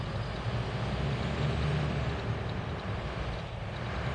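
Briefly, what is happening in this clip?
NJ Transit city buses driving past and pulling away, their diesel engines running under steady road and traffic noise.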